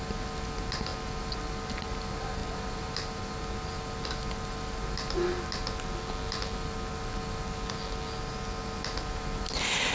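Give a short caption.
Computer mouse clicking: about a dozen separate, irregularly spaced clicks over a steady background hum.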